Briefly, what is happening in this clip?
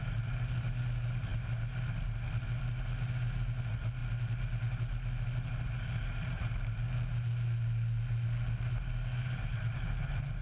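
Kawasaki Versys 1000's inline-four engine running steadily while riding, heard through a camera mounted on the bike.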